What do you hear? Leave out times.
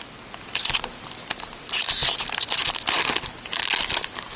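Wrapper of a 2013-14 Upper Deck Artifacts hockey card pack being torn open and crumpled by gloved hands.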